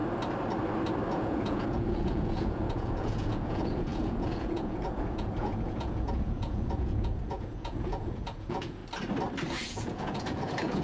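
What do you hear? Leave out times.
EGT6 tram running on street track, heard from the driver's cab: a steady rumble of wheels on rail and running gear.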